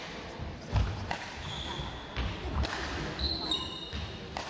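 Badminton hall sounds: sharp racket-on-shuttlecock hits and thuds of feet on the wooden court floor, echoing in a large hall, with voices in the background. A couple of short high squeaks sound in the middle.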